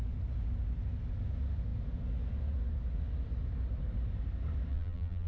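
Steady, loud low rumble of wind buffeting the microphone.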